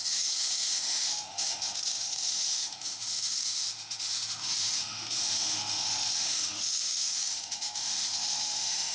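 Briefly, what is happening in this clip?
Kazumi SUM 328 backpack brush cutter engine running hard, its pitch rising and falling as the throttle is worked. The spinning blade scrapes and grinds against concrete pavement throughout, throwing sparks.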